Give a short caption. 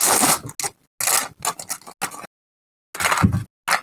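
Foil wrappers of Panini Mosaic basketball hobby card packs being torn open and crinkled by hand, in short irregular bursts.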